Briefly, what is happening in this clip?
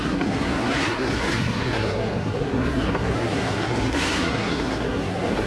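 Double-stack container freight cars rolling past at close range, wheels running over the rails at a steady level.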